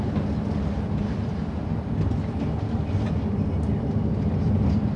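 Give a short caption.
Steady low drone of a coach's engine and road noise heard from inside the passenger cabin.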